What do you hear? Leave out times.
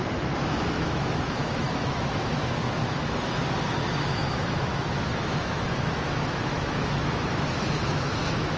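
Steady, dense road traffic noise from a mass of motor scooters, motorcycles and cars.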